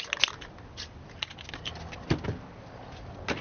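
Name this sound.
spray paint can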